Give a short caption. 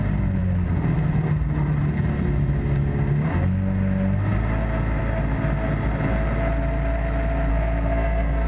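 Jet boat engine running under way on a shallow river.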